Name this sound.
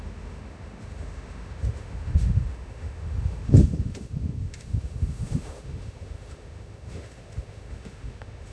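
wind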